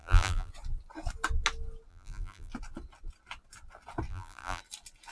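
Cardboard rustling and scraping as gloved hands open a trading-card hobby box and slide out its inner tray of foil packs, with scattered light taps and clicks; a knock just after the start and two sharp clicks about one and a half seconds in are the loudest.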